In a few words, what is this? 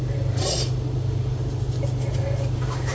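sniff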